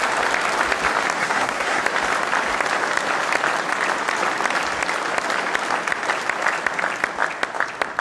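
Large audience applauding: dense, steady clapping that thins to a few separate claps and dies away near the end.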